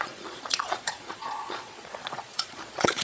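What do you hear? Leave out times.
A person chewing cooked pork stomach.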